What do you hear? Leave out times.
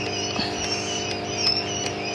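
Wire cage bars rattling and clicking in scattered knocks as an owl clinging by its claws is worked loose, over a steady low hum and faint high squeaky chirps.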